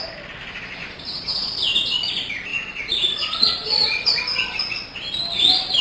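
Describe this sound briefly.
Domestic canary singing almost without pause, in fast, high trills and rolling phrases.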